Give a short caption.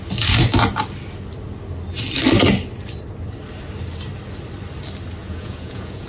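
Large kitchen knife cutting through a raw red cabbage on a wooden cutting board: crisp crunching and crackling of the tightly packed leaves as the blade goes through, with sharp knocks as it meets the board.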